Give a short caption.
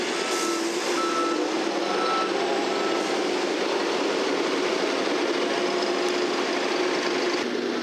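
John Deere farm-stock tractor's diesel engine at full throttle pulling a weight-transfer sled, its pitch slowly climbing.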